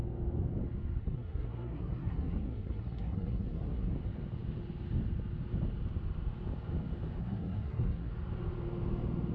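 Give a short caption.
A boat's machinery running with a steady hum under an uneven low rumble of wind on the microphone.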